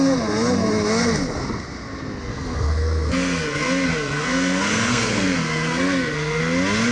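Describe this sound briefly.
Ski-doo Freeride 850's two-stroke twin revving up and down over and over as the snowmobile is ridden through deep powder.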